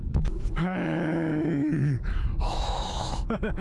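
A few clicks, then a man's voice holding one long, groan-like tone that drops in pitch as it ends, followed by a short hiss.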